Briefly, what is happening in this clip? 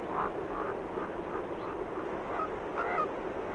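Ravens calling.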